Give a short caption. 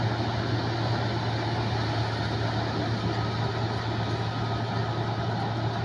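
Compact rice combine harvester running steadily while cutting rice, its engine and threshing machinery making a continuous mechanical drone over a constant low hum.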